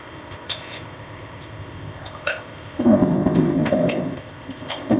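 Metal spoons clinking and scraping against ceramic bowls as soup is ladled and served, in a few separate clinks. About three seconds in, a louder, denser muffled clatter lasts over a second.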